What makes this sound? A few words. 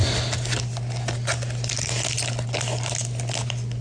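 booster pack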